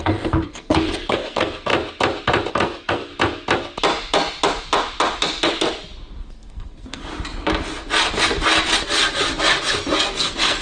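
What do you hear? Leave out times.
Body file scraping in quick, rhythmic strokes across an aluminium bonnet panel, in three runs with short pauses between. The filing skims the high spots to show up and level the surface during metal finishing.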